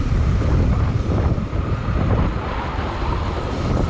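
Motorcycle engine running under way, with wind noise on the microphone.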